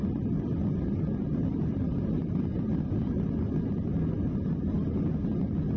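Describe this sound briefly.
Steady low rumble in the cabin of an Airbus A321 rolling along a wet runway: the jet engines and the wheels on the runway.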